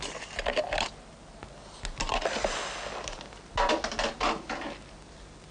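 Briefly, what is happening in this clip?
Hard objects knocking and clattering on a table as they are handled, in separate clusters of sharp knocks.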